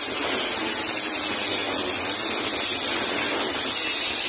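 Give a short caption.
Angle grinder with a cut-off disc running under load, cutting through the steel blade of a sugarcane machete.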